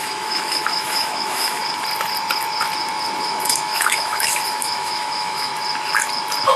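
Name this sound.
wet clay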